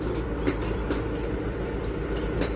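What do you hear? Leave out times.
Asphalt paver running steadily with a low machine hum while laying hot asphalt, with irregular sharp clicks and knocks over it.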